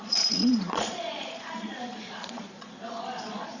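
A baby's short vocal sound while being spoon-fed, with a sharp click about a second in, then soft murmuring sounds.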